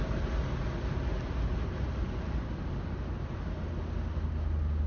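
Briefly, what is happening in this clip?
Car engine and road noise heard from inside the cabin while driving at track speed.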